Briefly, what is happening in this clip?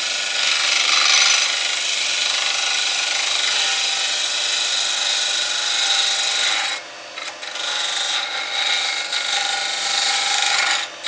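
A turning tool cutting shavings from a spinning Golden Cypress blank on a Record Power Coronet Herald wood lathe.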